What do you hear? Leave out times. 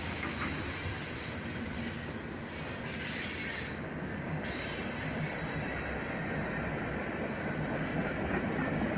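Freight cars of a mixed freight train, tank cars and boxcars, rolling past with a steady loud rumble of steel wheels on rail, clacking over the rail joints and now and then a thin wheel squeal.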